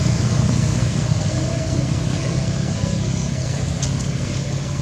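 A steady low engine hum, with a few faint clicks about three and a half seconds in.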